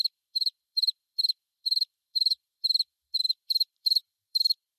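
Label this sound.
cricket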